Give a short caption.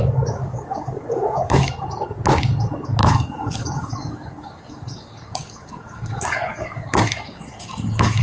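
A basketball bouncing on an outdoor hard court as it is shot, retrieved and dribbled.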